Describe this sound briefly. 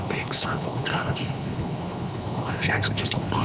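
A man whispering in short hushed phrases.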